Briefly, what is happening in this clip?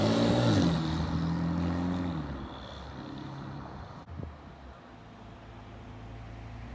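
A sports car accelerating hard.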